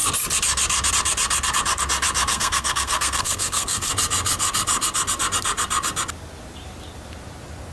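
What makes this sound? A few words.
hand sanding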